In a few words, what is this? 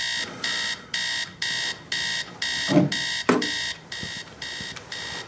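alarm clock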